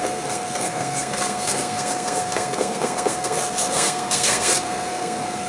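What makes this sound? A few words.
pen on paper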